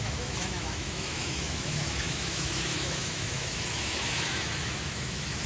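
Steady background hiss with faint voices murmuring underneath.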